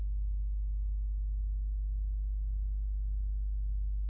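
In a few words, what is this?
drone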